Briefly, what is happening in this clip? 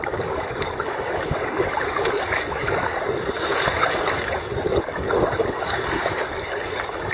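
Sea water splashing and lapping against a sea kayak's hull close to the microphone as it is paddled through choppy water, with wind.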